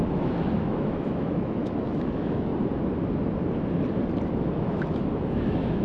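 Small waves lapping on a gravelly shoreline: a steady low rush of water, with a few faint ticks.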